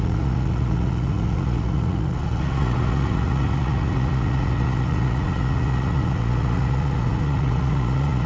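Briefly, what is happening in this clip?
1956 Triumph T110's 650 cc parallel-twin engine running steadily under way.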